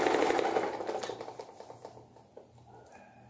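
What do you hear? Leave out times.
Small electric desk fans running with homemade cut-out blades.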